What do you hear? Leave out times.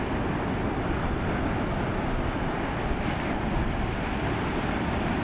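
Ocean surf breaking and washing through the shallows, a steady, unbroken rush of water.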